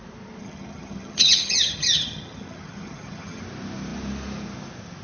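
A rose-ringed parakeet gives three quick, shrill screeches in a row, each falling in pitch, about one and a half seconds in.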